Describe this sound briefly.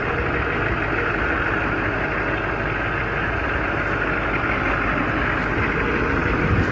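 A vehicle engine idling steadily, with a constant low rumble.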